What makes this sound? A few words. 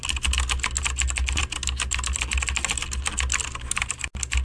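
keyboard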